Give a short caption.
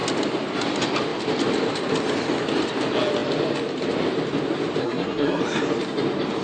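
Ride-on miniature railway train rolling along its track, a steady rumble of the cars with scattered sharp clicks, heard from aboard the moving train.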